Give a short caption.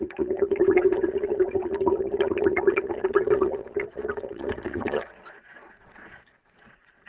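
Underwater handling of a cardboard sandwich pack and its wrap, picked up by a hydrophone in a water tank.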